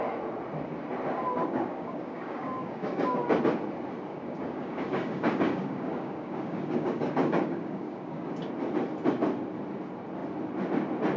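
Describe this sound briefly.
JR East E233-series electric train heard from inside a motor car while running between stations.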